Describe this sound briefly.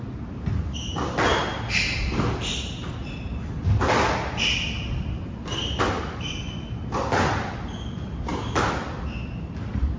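Squash rally.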